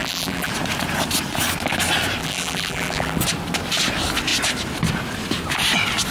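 Boxers' sneakers shuffling and stepping on a hard outdoor court, with scattered sharp knocks, the loudest about one and a half seconds in and another about four and a half seconds in.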